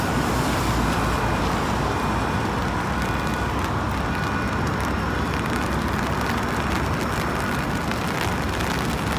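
Steady traffic on rain-wet roads, tyres hissing, with a continuous even rumble and no single event standing out.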